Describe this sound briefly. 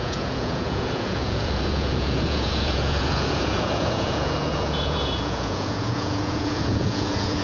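Busy city street traffic: a continuous mix of vehicle engines and road noise.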